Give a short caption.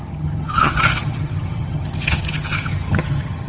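Skin being pulled and torn off a flathead catfish with pliers: faint, scattered crackling and scraping.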